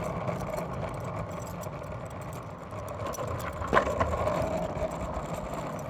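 Longboard wheels rolling steadily over asphalt, a continuous rumble, with one sharp click a little past the middle.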